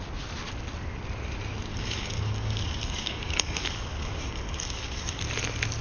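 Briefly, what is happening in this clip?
Footsteps crunching and crackling through dry leaf litter and twigs on a forest floor, irregular, with a few sharper clicks.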